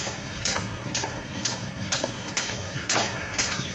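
Plastic-beaded skipping rope clacking on a tiled floor at each turn, a sharp click about twice a second.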